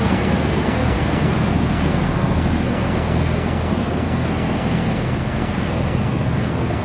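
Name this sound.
boat engine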